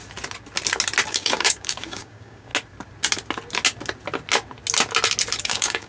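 Clear plastic blister tray and plastic bag crinkling and crackling in the hands, heard as quick irregular clicks, with a sparser stretch about two to three seconds in.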